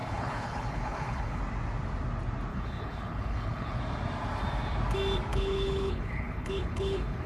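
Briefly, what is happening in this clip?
Car horn honking over the steady road noise of a moving car heard from inside.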